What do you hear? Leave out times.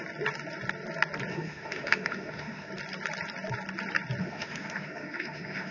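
Underwater ambience heard through a GoPro camera's waterproof housing: a dense, irregular crackle of sharp clicks.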